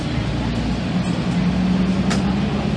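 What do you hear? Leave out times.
Articulated city bus heard from inside the passenger cabin while under way.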